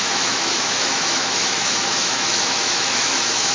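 Steady, even background hiss with no distinct events, like a running fan or air handling.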